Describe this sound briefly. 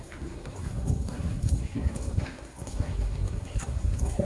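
Irregular clopping steps on stone paving over a steady low rumble.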